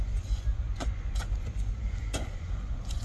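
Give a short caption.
A small hand hoe chopping into dry, loose soil around a newly planted mango sapling.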